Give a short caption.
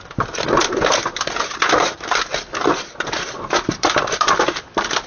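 Gravel and small stones being scraped and raked out with a metal hand tool into a plastic gold pan: steady scraping and clattering of rock, with a couple of short pauses.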